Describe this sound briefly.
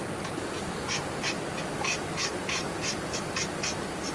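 Flat paintbrush stroking ink wash down the side of a plastic model boxcar body.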